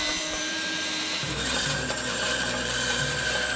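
Power saws, a sliding table saw and then a band saw, cutting pine boards: a steady machine whine with the blade rasping through the wood, the rasp growing fuller about a second in.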